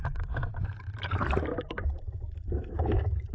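Water sloshing and gurgling over a camera as it goes from the sea surface to underwater, with many crackly clicks over a low rumble.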